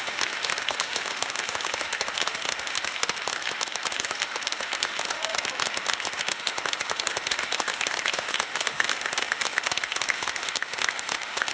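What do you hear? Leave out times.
Large theatre audience applauding, dense and steady, with no let-up.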